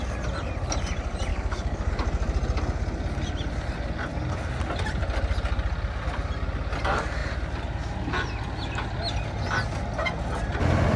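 Heavy diesel engine running with a steady low throb. About ten and a half seconds in it turns suddenly louder, with a steady hum and a higher whine that dips slightly near the end.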